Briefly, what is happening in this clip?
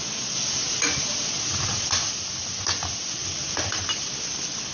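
Metal spoon stirring a thick mash of purple yam in a stainless steel bowl.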